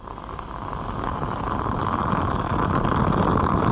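Coffee brewing with a bubbling, boiling noise that fades in and grows steadily louder.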